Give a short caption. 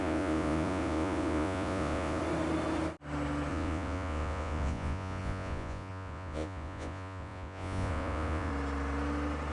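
Diesel engine of a loaded off-road dump truck running hard as it hauls dirt. Its pitch holds steady.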